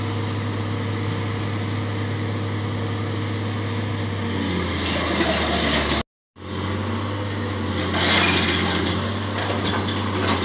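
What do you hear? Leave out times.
Excavator's diesel engine running steadily.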